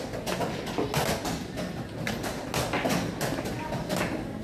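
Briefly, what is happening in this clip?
Blitz chess being played: plastic chess pieces set down on the board and the chess clock's buttons pressed, giving a quick, irregular run of sharp clicks and knocks.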